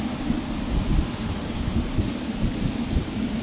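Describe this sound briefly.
QRP Smile-400 radio-controlled float plane's motor and propeller.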